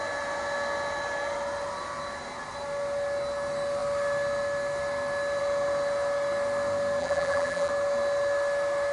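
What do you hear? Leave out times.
Electric paint sprayer's motor running with a steady whine and air hiss.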